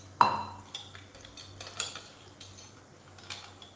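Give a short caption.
Wire whisk beating a cornflour-and-water slurry in a ceramic bowl, its wires ticking and scraping against the bowl.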